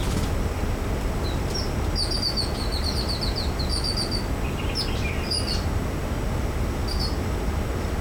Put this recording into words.
Forêt de la Roche Merveilleuse: chant d'oiseaux du genre "zostérops" olivatus et borbonicus (oiseaux-lunette et oiseaux Q blanc), Ce lieu est durement impacté par le tourisme par hélicoptère.